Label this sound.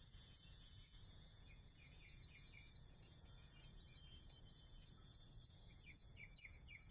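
nestling bird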